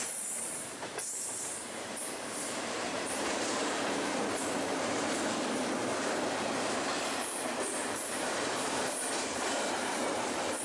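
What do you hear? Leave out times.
BNSF double-stack container train rolling past at speed: a loud, steady rush and rumble of steel wheels on rail, with brief dips in the noise now and then.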